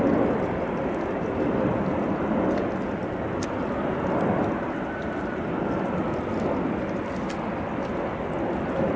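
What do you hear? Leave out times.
Boeing 777 twin-jet's engines on landing approach.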